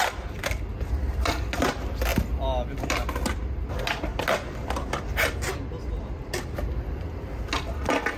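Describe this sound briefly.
Skateboard riding on concrete: wheels rolling with a steady low rumble, broken by many sharp clacks of the deck and trucks hitting the ground at irregular intervals, as from pops and landings.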